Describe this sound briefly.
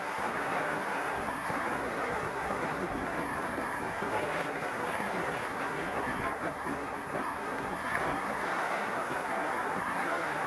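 Strong wind buffeting the microphone over the rush of rough sea and foaming wake along a catamaran's hulls: a steady, loud rushing noise.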